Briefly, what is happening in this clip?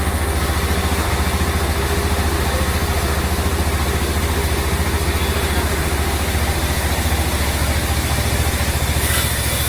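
Band sawmill running with a steady low hum while its blade saws lengthwise through a thick teak plank.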